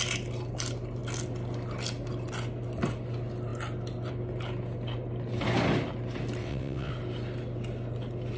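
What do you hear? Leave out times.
Close-miked eating sounds: biting and chewing a burrito, with scattered sharp clicks and a few louder crunchy bursts.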